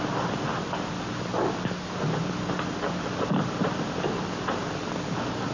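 Steady hiss and faint hum of an old recording, with a few soft clicks and knocks scattered through it.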